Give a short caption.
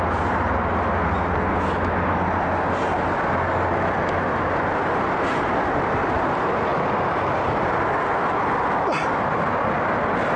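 Steady rushing wind noise on a head-mounted action camera's microphone, with a few light clicks scattered through it.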